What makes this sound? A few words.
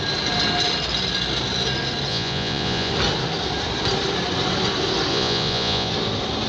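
tram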